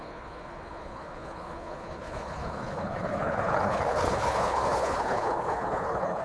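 Jet engine noise from a departing Airbus A330-200 with Rolls-Royce Trent 700 engines as it climbs away after takeoff. A broad rushing noise swells to its loudest about three and a half to four and a half seconds in, then begins to fade as the aircraft recedes.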